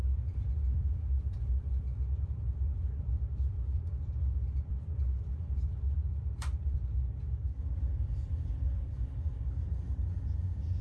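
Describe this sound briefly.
VIA Rail Budd RDC (Rail Diesel Car) running along the track.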